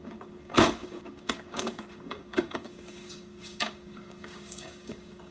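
Handling noise of plastic: scattered light clicks and knocks as the printer's power cable and casing are handled, with one sharp knock about half a second in, over a faint steady hum.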